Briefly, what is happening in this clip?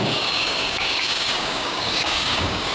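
Scattered metal clicks and knocks from a hand-lever rack-and-pinion arbor press and the parts on it, as bearings and seals are pressed onto a washing-machine impeller shaft.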